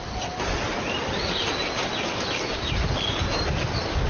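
Small birds chirping repeatedly, with scattered light clicks.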